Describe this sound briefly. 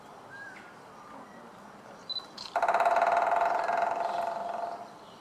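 Lineated woodpecker drumming on a dead tree stump.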